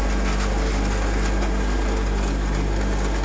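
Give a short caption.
Four-cylinder diesel engine of a 1995 Hamm DV8.42 tandem roller running steadily, with a low, even hum.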